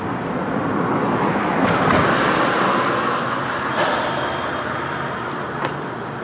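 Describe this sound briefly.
Philadelphia Suburban Transportation trolley No. 76 sounding its single-note horn in the grade-crossing signal: long, long, short, long. Before the horn the car's running rumble grows as it approaches, and after it the wheels rumble and click over the rails as it rolls past.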